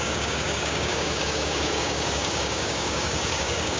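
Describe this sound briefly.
Rice threshing machine running under load, its drum driven by a small single-cylinder diesel engine, a steady loud mechanical din as rice straw is fed in and threshed.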